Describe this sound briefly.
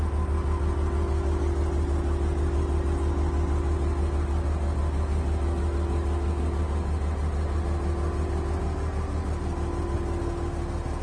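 Volvo A40E articulated dump truck's diesel engine idling steadily, a deep even hum with a steady mid-pitched whine on top.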